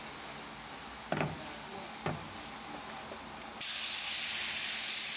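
Gravity-feed air spray gun spraying paint: a couple of brief puffs, then a loud, steady hiss of spraying from about three and a half seconds in. Two knocks come before it, about a second apart.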